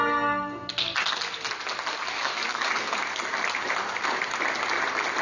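A trumpet's held final note stops about half a second in, and a small congregation applauds.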